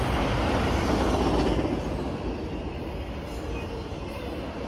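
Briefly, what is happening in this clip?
Freight train of autorack cars rolling past close by, the wheels clacking steadily over the rail joints under a continuous rumble. The noise swells and eases several times as the cars go by.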